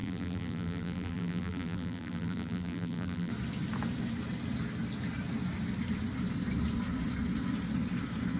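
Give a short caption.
Steady low rush of circulating water in a reef aquarium, with a few faint ticks scattered through.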